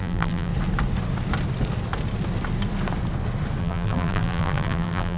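Isuzu D-Max diesel ute driving, heard from inside the cab: a steady low engine and road drone with scattered sharp clicks and ticks.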